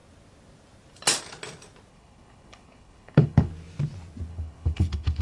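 A cordless drill and loose wooden dowels being handled on a cutting mat: a single sharp click about a second in, then a run of irregular knocks and light clatter that gets busier near the end.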